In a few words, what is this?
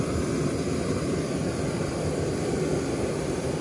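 stream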